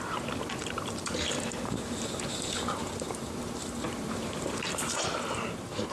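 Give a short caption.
Two people eating fufu and soup by hand close to the microphone: chewing, lip smacking and finger licking, with scattered sharp wet mouth clicks.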